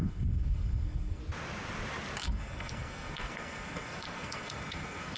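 A loud exhale at the start, then small irregular metallic clicks and ticks of a hand-held Allen key working a screw into a hinge on an aluminium solar panel frame, coming more often near the end.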